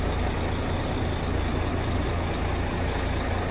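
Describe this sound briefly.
A heavy vehicle's diesel engine running steadily, with a deep, even hum.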